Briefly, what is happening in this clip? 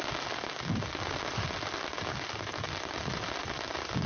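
Heavy rain hammering down on a fishing umbrella canopy and the river surface.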